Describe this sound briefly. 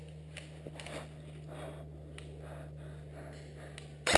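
Airsoft guns firing in rapid full-auto bursts of sharp clicking pops.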